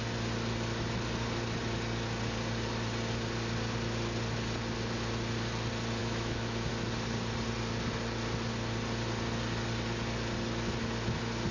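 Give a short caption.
Tow boat's engine running at a steady, unchanging pitch while pulling a water skier, over a steady rushing hiss from the churning wake.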